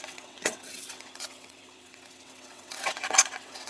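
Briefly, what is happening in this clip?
Salted napa cabbage quarters being laid into a plastic pickling bucket by gloved hands: soft irregular rustles, pats and knocks of leaves against the bucket, with a faint steady hum behind.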